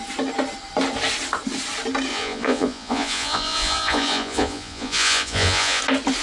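Long thin rolling pin rolling and knocking against the round board as flatbread dough is rolled out thin, a run of light clicks and scrapes with one sharp knock near the end. A sheep bleats once, a wavering call about three and a half seconds in.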